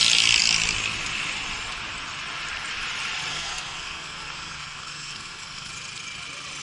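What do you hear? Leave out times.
Steady road and traffic noise heard from a moving bicycle on a highway, with motor vehicles going by.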